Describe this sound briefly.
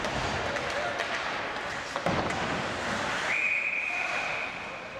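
Ice hockey game in an arena: people talking near the microphone over the sharp knocks and thuds of pucks, sticks and boards.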